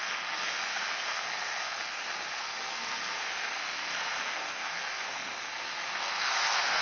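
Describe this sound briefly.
Steady wash of surf and water on a shoreline, swelling louder a few times as waves come in.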